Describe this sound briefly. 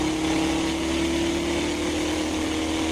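Duromax 440XPE 18 hp single-cylinder engine driving a 1975 MGB through its manual gearbox on upshifts. The engine note breaks and drops briefly at each gear change.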